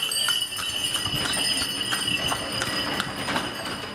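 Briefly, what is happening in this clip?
Loud street ambience: a steady high ringing tone over many irregular clicks, clatters and knocks, with a low rumble underneath.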